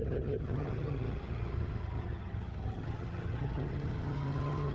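Quad bike (ATV) engine running steadily while riding, a low drone with a faint whine that rises slowly in pitch near the end.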